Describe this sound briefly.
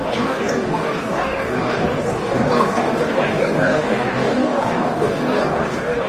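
Crowd chatter: many people talking at once, a steady mix of overlapping voices in a large hall.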